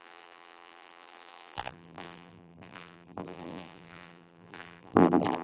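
A faint steady room hum, then a couple of clicks and a series of short swishing wipes of a cloth over a kitchen sink and counter, with one louder, longer swish near the end.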